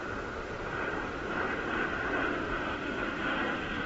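Low-flying turboprop military transport aircraft, which the uploader takes for an Airbus A400M, droning steadily as it approaches, gradually growing louder.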